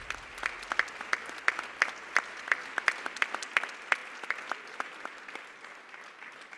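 Audience applauding in an auditorium, with many separate claps standing out, fading away toward the end.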